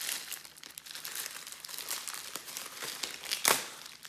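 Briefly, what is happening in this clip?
Plastic mailer bag crinkling and rustling as the parcel is handled and turned over.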